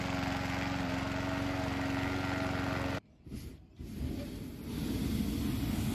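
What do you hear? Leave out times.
Small-engine balloon inflator fan running steadily and blowing air into a hot air balloon envelope during cold inflation.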